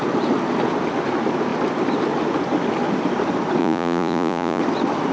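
Motorboat under way at low speed on calm water: a steady, even rush of engine and water noise with no clear pitch.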